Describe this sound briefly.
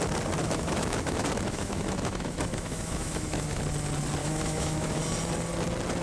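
VITA-01 race car's four-cylinder engine running hard at racing speed, heard from an onboard camera with heavy wind buffeting on the microphone. The engine note climbs several times as the car accelerates.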